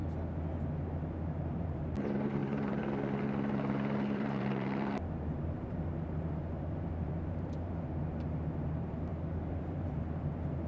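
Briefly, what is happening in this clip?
Twin-turboprop airliner's engines and propellers heard from inside the cockpit during landing, a steady low drone throughout.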